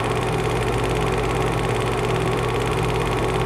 Bell & Howell 8mm film projector.
camera, bell, projector, film, movie, field-recording, cinema, cinematic, 8mm, cine, Howell, reel